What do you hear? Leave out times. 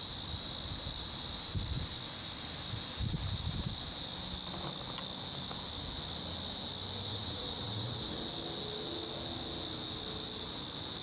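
Steady, high-pitched chorus of insects chirping without a break.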